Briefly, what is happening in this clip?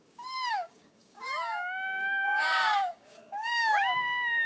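A small puppy howling.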